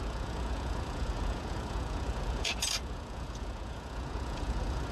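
Steady low rumble of a truck's engine running, heard inside the cab, with two quick sharp clinks of a metal fork against a plate a little under three seconds in.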